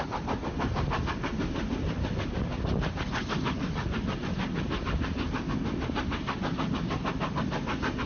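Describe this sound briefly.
Steam train running along at speed with a steady, rapid beat, heard from one of its carriages.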